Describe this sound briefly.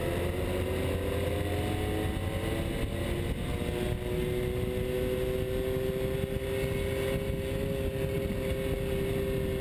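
Small motorbike engine running on the road at speed, heard close with wind rushing over the microphone.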